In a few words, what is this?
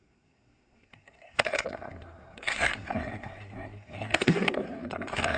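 water splash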